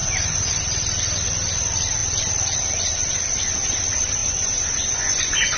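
Steady, high-pitched insect chorus, like crickets or cicadas, trilling without a break.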